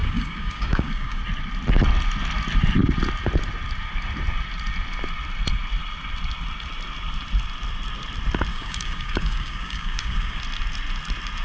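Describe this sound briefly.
Underwater ambience picked up by a submerged camera: a constant crackle of scattered sharp clicks over a steady hiss.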